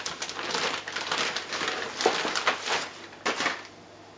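Plastic mailer bag rustling and crinkling in rapid bursts as a pair of boots is pulled out of it, stopping about three and a half seconds in.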